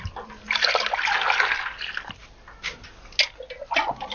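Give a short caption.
Phalsa juice poured from a steel cup into a plastic jug.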